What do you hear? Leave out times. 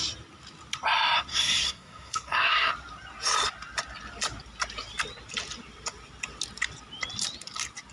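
A person eating raw shrimp.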